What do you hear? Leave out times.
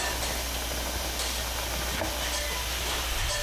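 Steady hiss and sizzle of a hot wok over a high gas flame, water steaming in it, with scattered clinks and scrapes of a scrubbing brush and metal utensils against the wok.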